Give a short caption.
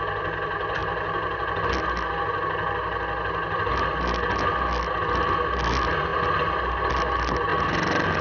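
1999 Honda Fourtrax 300 ATV's single-cylinder four-stroke engine running while riding a rough dirt trail, with frequent knocks and rattles from the machine over roots and ruts.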